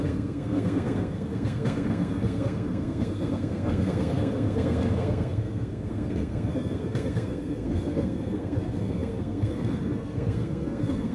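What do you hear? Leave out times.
A Cambodian bamboo train (norry) running along the rails. Its small engine runs under a steady rattling clatter of the wheels over the track.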